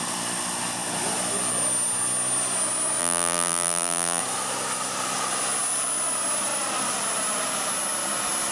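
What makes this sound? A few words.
model helicopter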